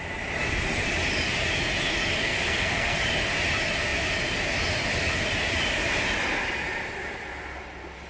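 A train passing through at speed on a nearby track: loud wheel-on-rail and air noise that swells about half a second in, holds steady for about six seconds, then fades away.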